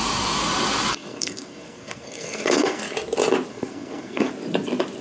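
Cola poured into a glass mug, a steady fizzing hiss that cuts off abruptly about a second in. Then close-miked eating: a couple of loud crunching bites followed by chewing and small mouth clicks.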